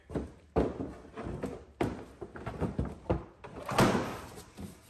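Plastic hood of a John Deere D130 lawn tractor being test-fitted on newly made pivot pegs and lowered shut: several knocks and clunks, the loudest a slam about four seconds in.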